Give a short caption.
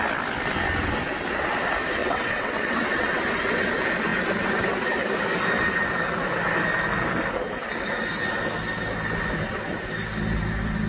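Four-bladed helicopter running on the ground with a steady high turbine whine.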